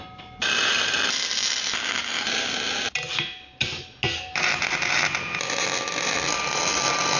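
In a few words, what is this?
welder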